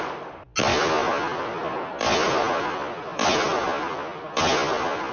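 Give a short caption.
Pistol shots from a Staccato XC.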